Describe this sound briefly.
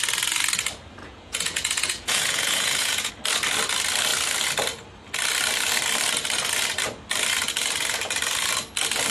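Ratchet strap being cranked in repeated strokes, each a run of rapid clicking, as it draws a steamed oak plank tight around a bending jig.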